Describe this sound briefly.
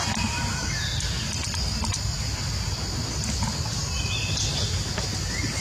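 Forest ambience.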